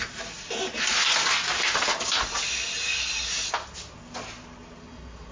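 A round printed card cover being lifted and slid off a pizza oven's stone: a rustling scrape with a few light knocks, then quieter handling of the card.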